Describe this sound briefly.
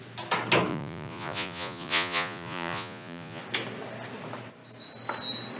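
An office door being opened and passed through: a handle and latch clicking, knocks and bumps, and footsteps.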